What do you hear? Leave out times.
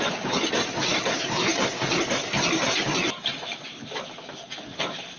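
Old Ruston Hornsby stationary engine running close by, giving a fast, uneven clatter of knocks.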